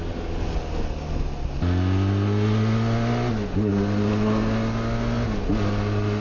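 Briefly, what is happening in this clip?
Benelli TRK 502's parallel-twin engine pulling along a winding road. The revs rise and fall as it works through the gears.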